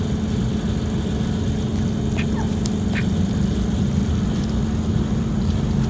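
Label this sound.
duck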